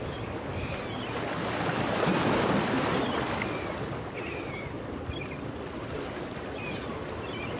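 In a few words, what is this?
ocean waves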